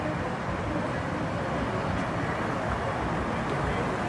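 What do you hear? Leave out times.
Outdoor crowd and traffic ambience: distant voices over a steady rumble of noise.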